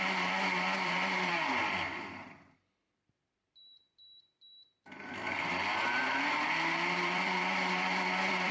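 Blender motor running at speed on its self-cleaning program with foamy water in the jug, winding down about a second in. Three short high beeps follow, then the motor starts again, speeds up and runs steadily.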